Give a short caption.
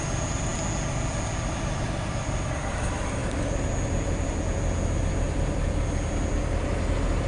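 Heavy truck's diesel engine running steadily as it climbs a hill slowly, a deep continuous rumble heard from inside the cab.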